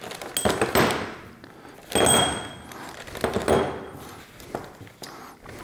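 Small metal parts clinking and a plastic zip bag rustling as disassembled rocker box parts are bagged on a workbench. There are three sharper clinks, the loudest near the middle ringing briefly like metal.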